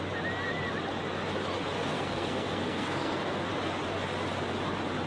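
Beach ambience: a steady wash of small waves on the shore, with the voices of a crowd of bathers faint and distant underneath.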